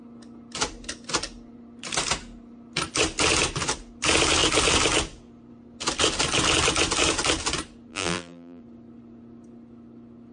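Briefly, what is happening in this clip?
1980 IBM Selectric III electric typewriter typing in fast runs, its golf-ball type element striking the cardstock keystroke after keystroke.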